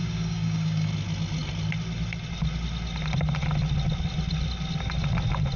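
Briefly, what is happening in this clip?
International Harvester 1055 XL tractor's diesel engine running steadily under way, heard from inside the cab, with a steady whine above the low rumble.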